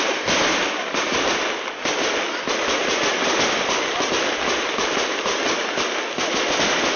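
Fireworks display: aerial shells bursting overhead, with many loud bangs in quick succession over continuous crackling.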